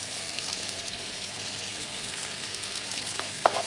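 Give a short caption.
Diced tomatoes and vegetables sizzling in oil in a frying pan, a steady fine crackle.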